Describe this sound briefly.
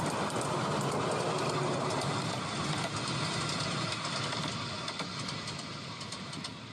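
A 10¼-inch gauge miniature steam locomotive and its carriages passing close by, with a dense run of sharp clicks and clatter.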